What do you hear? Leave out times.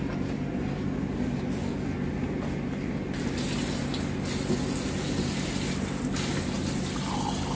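Kitchen tap running into a sink while ceramic mugs are rinsed.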